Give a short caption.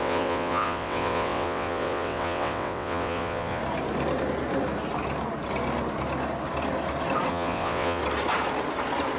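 Tractor engine running steadily under the continuous clatter and rattle of working machinery.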